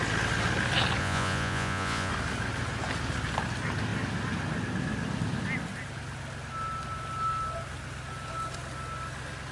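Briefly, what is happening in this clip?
A 4WD vehicle's engine running under load on a rocky hill climb.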